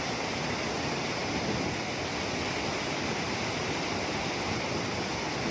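Rupse Falls, a tall waterfall, pouring onto boulders: a steady, unbroken rush of falling water.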